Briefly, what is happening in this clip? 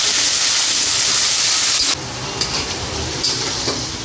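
Sliced onions sizzling loudly in hot oil in a kadai, just after being dropped in.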